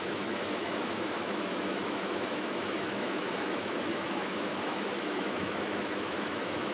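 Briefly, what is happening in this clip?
Onions and garlic sizzling in hot oil in an aluminium karahi: a steady hiss with a couple of faint ticks.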